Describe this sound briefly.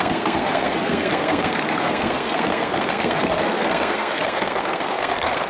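Fireworks going off in rapid succession: a loud, continuous crackle of many small pops packed close together.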